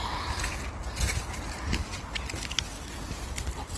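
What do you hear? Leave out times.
A person and a dog walking on a frosty dirt track: faint irregular footsteps over a steady low rumble on the microphone.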